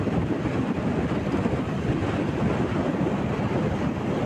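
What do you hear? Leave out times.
Wind buffeting the microphone on a moving motorcycle, with engine and road noise underneath.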